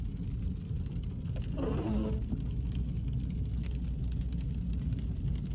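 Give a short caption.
Car driving on a road, heard from inside the cabin: a steady low rumble of engine and tyres.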